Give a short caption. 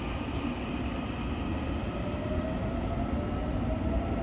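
Electric subway train running on the track with a steady low rumble.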